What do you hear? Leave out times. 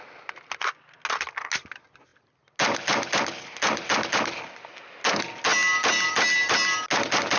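AR-15 rifle in 5.56 fired semi-automatically in rapid strings of shots with short pauses between them. In several strings, especially the last few, hits on steel targets leave a metallic ringing between the shots.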